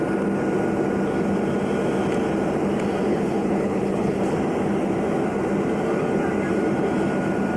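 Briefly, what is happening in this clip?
Steady, even engine and airflow noise inside an airliner cabin at cruise, loudest in the low-middle range, with a thin steady high tone running above it.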